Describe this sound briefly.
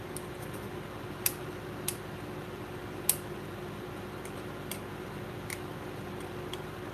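Light, sharp clicks of plastic Nerf blaster parts being handled and set down on a workbench, a handful scattered through, over a steady low hum.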